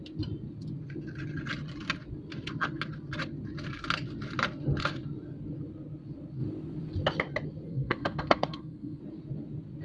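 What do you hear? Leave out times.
Serrated kitchen knife cutting onion and green bell pepper on a plastic cutting board: irregular sharp taps of the blade on the board.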